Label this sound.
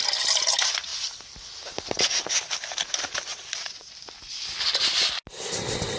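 water pouring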